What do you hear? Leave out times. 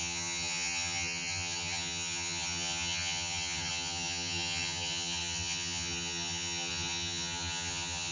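Kharra mava machine running, its electric motor turning the canister of chopped areca nut mix with a steady whirring hum and hiss.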